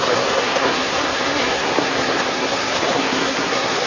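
HELLE Eggen knife shaving thin curls down a wooden stick to make a feather stick, faint scrapes roughly every half second. Under it runs a steady rush of running water.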